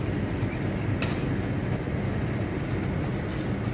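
Horse trotting on a sandy arena, its hoofbeats faint and soft over steady outdoor background noise, with one sharp click about a second in.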